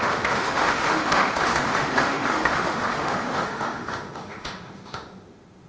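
Audience applauding, thinning to a few last claps and stopping about five seconds in.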